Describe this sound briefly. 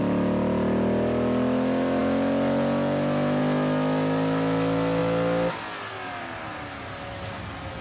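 A C6 Corvette Z06's 7.0-litre LS7 V8, fitted with an aftermarket heads-and-cam package, making wide-open-throttle dyno pulls.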